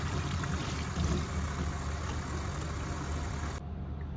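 Tap water running and splashing into a stainless-steel sink as hands are rinsed under it, cut off abruptly near the end when the tap is shut. A low steady hum continues underneath.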